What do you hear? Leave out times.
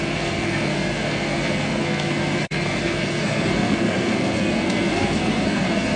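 Airliner cabin noise beside the wing on the runway: the jet engines' steady hum over a low rumble.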